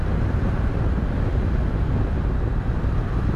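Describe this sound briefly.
Triumph Speed Twin's parallel-twin engine running while riding, with steady wind and road noise. The engine note shifts in pitch a couple of times.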